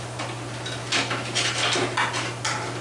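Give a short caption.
Small clicks, taps and rustles of cables and plastic parts being handled and tucked inside a metal server chassis.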